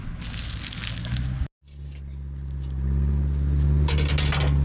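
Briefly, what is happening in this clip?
An engine running steadily.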